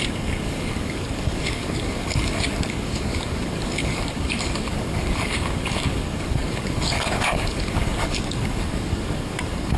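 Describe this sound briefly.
A hooked stingray splashing as it is pulled through shallow marsh water, over a low steady hiss of water and wind.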